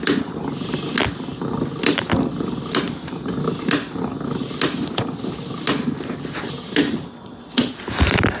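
Hand crank of a wind-up gramophone being turned to wind its spring motor: a steady ratcheting whirr with a sharper click about once a second, and a louder clatter near the end.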